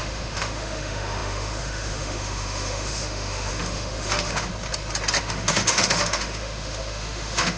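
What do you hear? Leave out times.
JCB 3DX backhoe loader's diesel engine running steadily under load while the backhoe digs, with a handful of short metallic clanks and knocks from the working arm and bucket.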